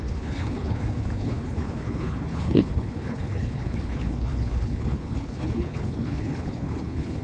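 Fountain water splashing and trickling steadily. A single brief sharp sound stands out about two and a half seconds in.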